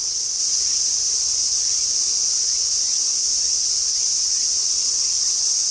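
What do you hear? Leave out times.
Chorus of insects in woodland, a continuous high-pitched drone that holds steady and unbroken throughout.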